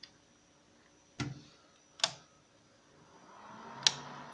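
A few sharp plastic clicks and knocks, about a second apart, from hands working connectors and cables on a desktop motherboard, with a soft rustle of handling around the loudest click near the end.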